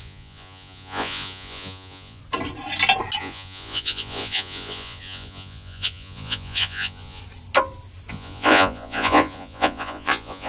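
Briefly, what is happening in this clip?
Ratcheting box-end wrench clicking as a new hex bolt is run down on a dozer track tensioner.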